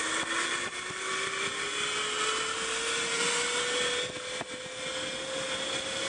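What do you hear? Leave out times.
Zipline trolley pulleys running along the steel cable at speed.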